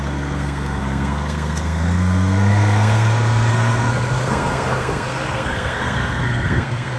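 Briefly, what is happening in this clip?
Off-road 4x4's engine running at low revs while crawling over rocks, its pitch wavering up and down.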